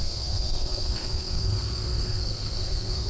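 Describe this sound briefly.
Summer insects keep up a steady high-pitched shrilling drone. Underneath runs an uneven low rumble.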